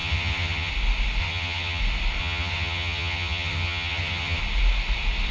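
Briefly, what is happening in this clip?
Steady rushing wind noise from airflow buffeting a camera mounted outside on the wing of a Diamond DA-40 light aircraft in flight: a deep rumble under a constant hiss.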